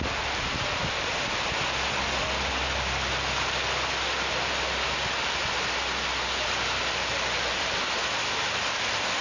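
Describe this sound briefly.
Small waves washing in over sand in shallow water at the shoreline, giving a steady hiss of surf.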